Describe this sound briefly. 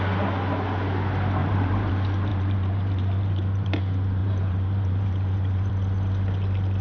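Brunimat fresh-milk vending machine filling a glass bottle: milk pours in a steady hissing stream down the side of the tilted bottle.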